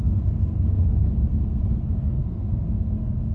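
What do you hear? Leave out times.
Steady low rumble of a car being driven: engine and tyre noise.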